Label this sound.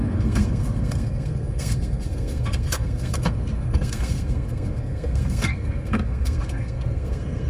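vine pulling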